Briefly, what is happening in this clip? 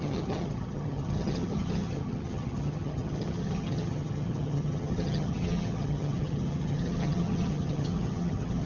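Engine hum and road noise of a vehicle driving on wet pavement, heard from inside the cabin. The engine's low hum steps up and down in pitch as the speed changes.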